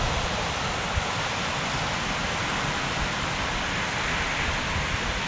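Wind rushing over the microphone: a steady hiss with an uneven low rumble underneath.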